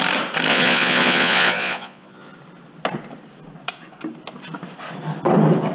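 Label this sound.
cordless drill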